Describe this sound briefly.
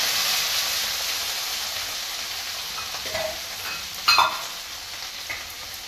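Sliced onions dropped into hot oil in a kadhai.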